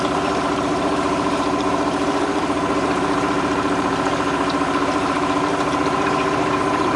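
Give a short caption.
Outboard motor pushing a small boat along, running steadily.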